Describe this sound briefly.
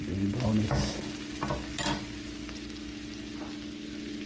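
Minced garlic sizzling in melted butter in a wok.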